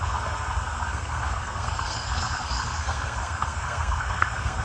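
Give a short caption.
Steady rush of creek water trickling over rocks.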